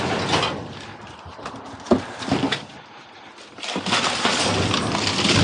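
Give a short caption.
Crumpled paper and plastic bags rustling, with knocks and rattles from white wire display baskets, as hands rummage through dumpster trash.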